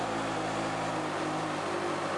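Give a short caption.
Honda CBR650F inline-four engine idling steadily through a Two Brothers Racing aftermarket exhaust.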